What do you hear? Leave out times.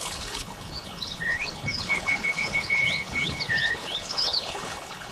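Wild birds calling: scattered short high chirps and falling whistles.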